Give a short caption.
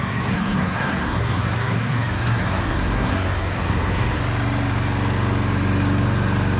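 Walk-behind lawn mower's small gasoline engine running steadily while mowing grass.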